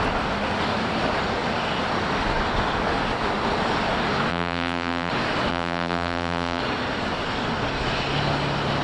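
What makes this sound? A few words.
road traffic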